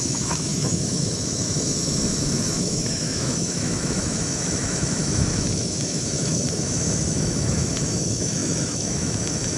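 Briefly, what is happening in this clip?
Steady outdoor background: wind rumbling on the microphone under a constant high insect drone, with a few faint clicks.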